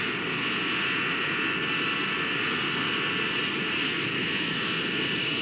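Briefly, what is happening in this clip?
Jet airliner's engines idling: a steady rushing with a high whine held at several pitches.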